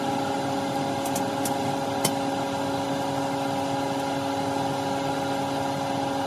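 Microwave oven running with a steady hum, heating two CDs. A few short sharp ticks come between about a half and two seconds in.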